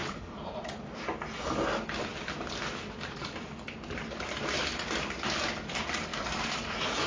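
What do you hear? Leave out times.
Paper burger wrapper crinkling and rustling in the hands, with close-up chewing and mouth sounds of a person eating a burger.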